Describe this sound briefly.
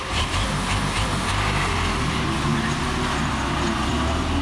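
Belarus MTZ farm tractor's diesel engine running steadily.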